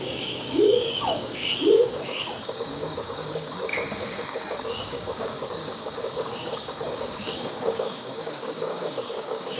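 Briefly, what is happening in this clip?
Night tropical-forest chorus: a steady high-pitched insect trill.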